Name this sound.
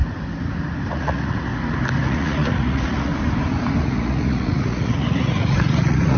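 car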